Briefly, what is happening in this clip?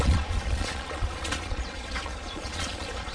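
Shallow stream water running over a cobbled ford: a steady trickling, with faint footstep clicks on wooden footbridge boards.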